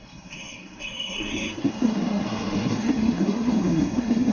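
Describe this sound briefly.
A low-floor passenger multiple-unit train drawing up and passing close by.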